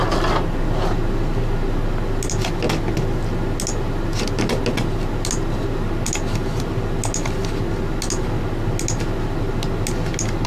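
Computer keyboard typing and clicking: short, irregular clicks scattered through, over a steady low hum.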